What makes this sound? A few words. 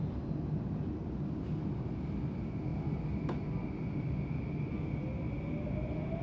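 metro train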